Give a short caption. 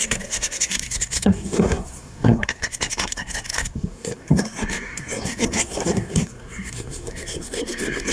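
Caked dried mud and rust being scraped and rubbed off a dug-up revolver with a flat metal scraper and sandpaper. Short, irregular rasping strokes with frequent sharp scratches and clicks.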